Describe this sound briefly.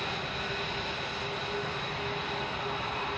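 Twin Pratt & Whitney F119 turbofans of taxiing F-22 Raptors running at low power: a steady jet roar with a high-pitched whine.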